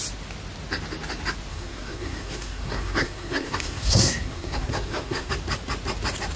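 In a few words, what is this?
fountain pen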